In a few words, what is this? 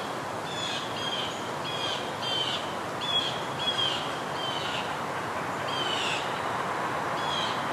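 bird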